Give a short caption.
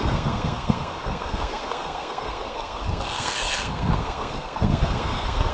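Wind buffeting the microphone in uneven gusts over the steady rush of a shallow river flowing over stones.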